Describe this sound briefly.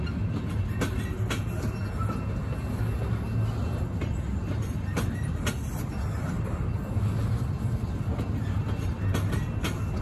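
Double-stack well cars of a CSX intermodal freight train rolling by: a steady low rumble of steel wheels on rail, with scattered sharp clicks and clanks from the wheels and car couplings.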